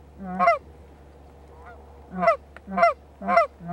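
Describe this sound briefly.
Canada geese honking: a fast, irregular run of short honks and clucks.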